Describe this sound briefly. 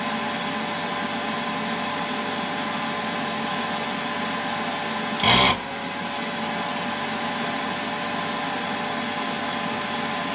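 Electric desoldering tool's vacuum pump running with a steady hum, with five short, loud hisses as the suction is triggered to draw molten solder off the joints. The pump's note dips briefly after each hiss and recovers.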